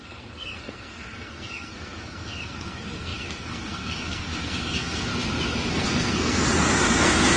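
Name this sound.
train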